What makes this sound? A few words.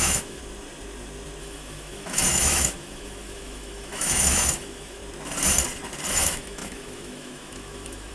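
sewing machine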